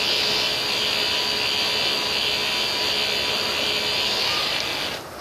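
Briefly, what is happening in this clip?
K'NEX swing ride's motor and plastic gear train whirring steadily as the ride turns, with a faint steady hum underneath.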